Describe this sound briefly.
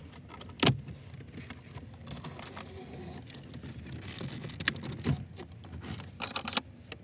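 The plastic center-stack trim bezel of a Ford F-150 clicking and rattling as it is worked loose by hand.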